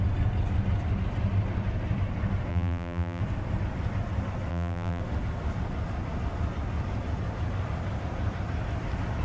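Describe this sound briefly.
1952 Ford Crestline engine idling steadily with a low hum.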